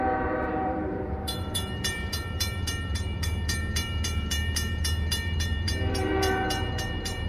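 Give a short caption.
A freight train's air horn sounds repeated long chord blasts for the crossing over the steady low rumble of the approaching train.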